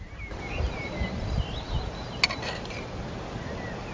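Songbirds chirping in the background, with short rising and falling notes, plus one brief crackle about two and a half seconds in.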